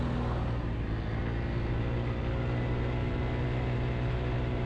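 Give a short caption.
Motor scooter engine running at a steady cruise.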